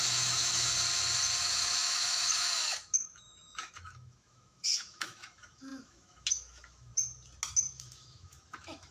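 Benz Werkz BZ-8004 cordless drill turning a 10 mm socket to unscrew a motorcycle licence-plate bolt. It runs steadily for about three and a half seconds, then winds down and stops. A scatter of short, light clicks and taps follows.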